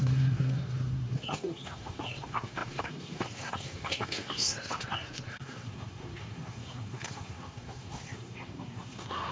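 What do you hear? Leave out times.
Chickens clucking in short repeated calls.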